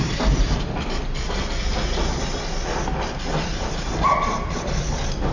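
A steady hiss, with scattered clicks and clanks of a scooter's metal CVT cover being handled. A brief high note sounds about three and a half seconds in.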